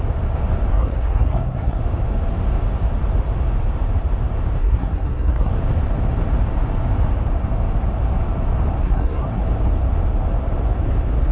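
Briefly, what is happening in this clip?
Heavy wind rush on the microphone of a DIY 3000-watt electric bike riding at speed, over a faint steady whine from its electric motor.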